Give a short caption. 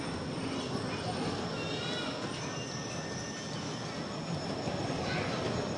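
Electric bumper cars driving around a metal-floored rink, a steady rolling rumble with a thin high whine running over it.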